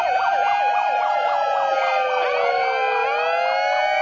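Several megaphone sirens sounding at once. A fast warbling yelp overlaps slower rising-and-falling wails, and the yelp gives way to slower sweeps about halfway through.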